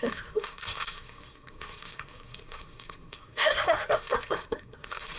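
Foil booster-pack wrapper crinkling and tearing as it is pulled open by hand. A short burst of laughter comes a little past halfway.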